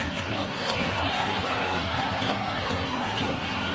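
Live basketball game sound: a ball bouncing on the hardwood floor and sneakers squeaking, over steady arena crowd noise.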